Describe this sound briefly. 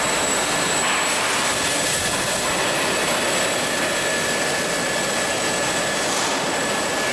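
Plastic corrugated-pipe extrusion line running: a steady, loud whir of the extruder drive motor, corrugator and its cooling blowers, with a thin high whine held over the noise.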